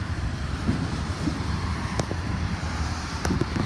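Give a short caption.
A freight train of covered hopper cars rolling by below: a steady low rumble with wind on the microphone, and a run of sharp knocks.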